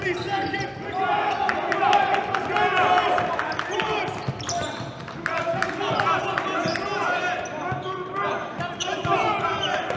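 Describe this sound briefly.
Basketballs bouncing on a gym floor in a large echoing hall during a practice drill, with voices calling out over them.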